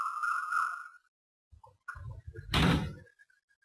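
A drawn-out squeak that rises slightly in pitch over about a second and a half, then after a pause a low rumble and a loud thump about three seconds in.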